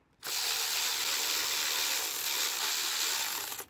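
Cordless electric ratchet driving a T30 Torx bit to back out a steering-wheel airbag bolt. A short blip, then a steady motor whir of about three seconds, a brief stop near the end, and a restart.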